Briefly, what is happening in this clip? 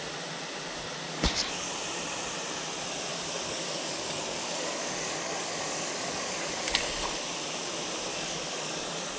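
Steady rush of water from a rocky mountain stream spilling over small cascades.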